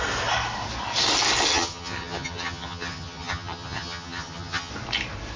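A person slurping noodles, with one loud slurp about a second in, followed by short wet mouth clicks of chewing near the end.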